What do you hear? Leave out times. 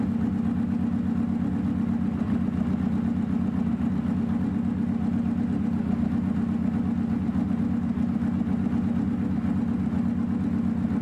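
Suzuki GS550 air-cooled inline-four engine idling steadily, with a Colortune glass spark plug fitted in one cylinder while its idle mixture is being set.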